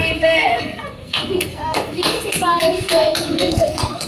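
Scattered hand claps from a few children: a run of about a dozen sharp, uneven claps starting a little over a second in, over children's voices.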